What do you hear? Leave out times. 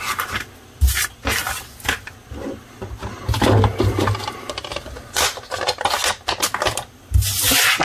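Paper and cardstock being handled on a cutting mat: rustling and sliding sheets.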